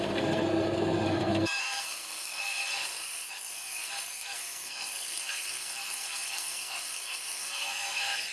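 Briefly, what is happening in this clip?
A small benchtop bandsaw cutting a circle out of a thick end-grain birch plywood checkerboard blank on a circle-cutting jig.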